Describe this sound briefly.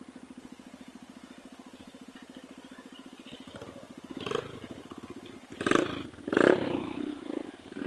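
Trail motorcycle engine idling with a fast, even pulse.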